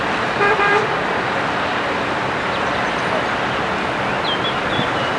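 Steady hum of lorries and cars unloading from a ro-ro ferry's stern ramps. A vehicle horn gives a short double toot about half a second in, and a few faint bird chirps come near the end.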